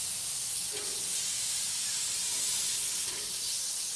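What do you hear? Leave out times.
Steam locomotive 141 TD 740, a French 2-8-2, hissing steam while standing.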